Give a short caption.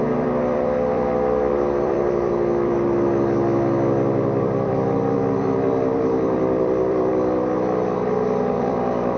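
Carter type 1H two-headed air raid siren running on its Brook Motors three-phase electric motor: a loud, sustained wail of several tones sounding together, the pitch drifting slowly down.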